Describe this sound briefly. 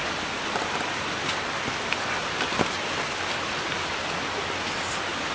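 A steady rushing hiss, with light clicks and taps of chopsticks and utensils on bowls scattered through it.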